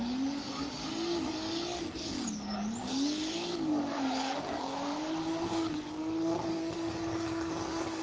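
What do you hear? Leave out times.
Drift car engine revving hard.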